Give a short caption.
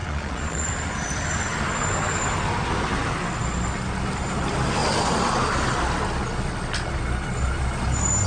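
Karosa B961 articulated city bus drawing up at a stop.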